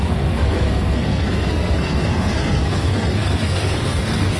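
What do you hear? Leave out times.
Norfolk Southern freight train of open-top hopper cars rolling past, a steady low rumble of wheels on rail with no horn.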